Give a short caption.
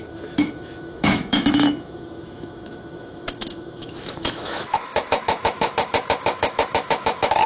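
Hand hammer striking a red-hot 52100 steel knife blade on an anvil, with single heavier blows between two long runs of rapid light blows, each strike ringing with a metallic tone. The blade is being forged into a preform, bent downward so that hammering in the bevels later will swing it back straight.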